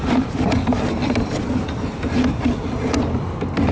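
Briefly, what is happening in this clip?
Sewer inspection camera's push cable being fed by hand down the line, rubbing and scraping steadily with irregular clicks and knocks.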